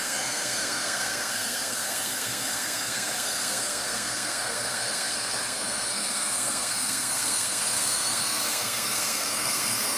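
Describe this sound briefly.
Quick hot air rework station blowing a steady hiss of air through its nozzle while desoldering surface-mount capacitors.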